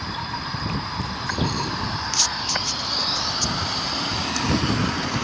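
Road traffic: cars driving past on the road as a steady hum of tyres and engines, swelling a little about four and a half seconds in.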